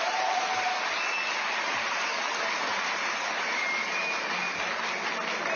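Large audience applauding steadily.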